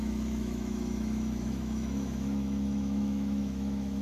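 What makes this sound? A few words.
vehicle engine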